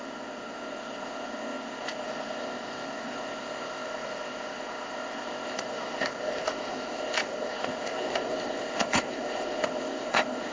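Plastic dashboard trim panels of a 2017 Nissan Rogue being pressed back into place by hand: several sharp clicks and knocks, the loudest in the second half, over a steady mechanical hum.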